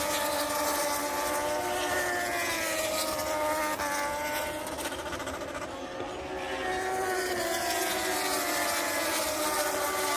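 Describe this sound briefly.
MotoGP racing motorcycles passing at speed, several engine notes overlapping and rising and falling as they go by, with short lulls between passes.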